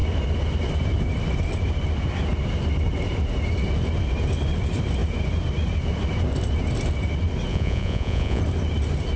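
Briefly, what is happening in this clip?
Coach bus cruising on the highway, heard from the cab: steady engine and road rumble with a steady high whine over it.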